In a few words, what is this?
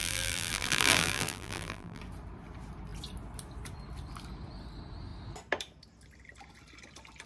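water tap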